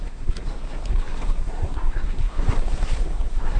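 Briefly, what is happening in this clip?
Wind buffeting the microphone in a steady low rumble, over choppy lake water slapping against a boat.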